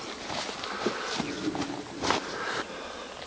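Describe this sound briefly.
Footsteps and rustling in dry grass and brush, with a few sharp snaps or clicks.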